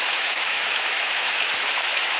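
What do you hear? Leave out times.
Steady rain falling, an even hiss with single drops ticking sharply here and there.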